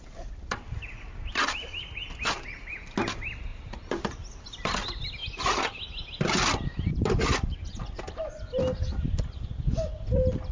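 A long-handled hoe digging cow-dung compost out of a steel trailer bed: irregular knocks and scrapes as the blade bites into the compost and strikes the metal floor.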